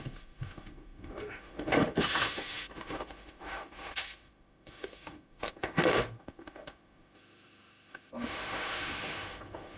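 A string of household handling noises: a burst of rustling about one and a half seconds in, then a single loud sharp clack from a plastic kettle lid shortly after the middle, and a steady hiss near the end.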